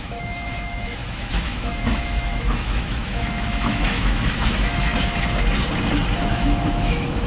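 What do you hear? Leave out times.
A GE-built CC 203 diesel-electric locomotive passes close by at shunting speed, its engine rumble swelling as it draws near. Over it a level crossing's warning alarm beeps in a steady repeating pattern.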